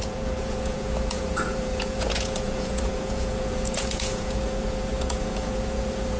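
A few faint, sharp clicks and taps of plastic and metal as a replacement laptop LCD panel is handled and its display cable connector is fitted, the loudest a quick pair about four seconds in. Under them runs a steady faint hum.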